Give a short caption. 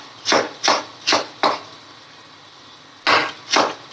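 Chef's knife cutting ginger slices into strips on a wooden cutting board.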